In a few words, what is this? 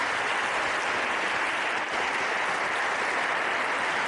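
applause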